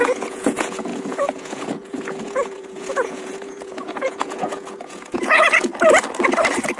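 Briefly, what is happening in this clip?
Close-up handling noise from hands working plastic trim and wiring under a car's dashboard: irregular small clicks, scrapes and rustles.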